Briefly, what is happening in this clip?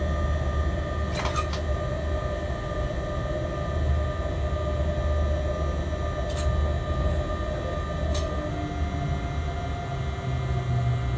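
Cab noise of a locomotive running light along the track: a steady low rumble with a constant whine of several held tones, and a few sharp clicks.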